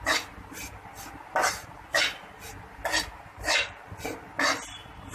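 Metal spatula scraping and stirring besan roasting in ghee in a nonstick pan, in about eight short strokes, one every half second or so.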